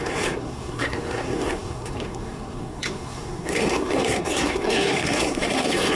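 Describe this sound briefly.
Small plastic building-block forklift handled on a wooden table.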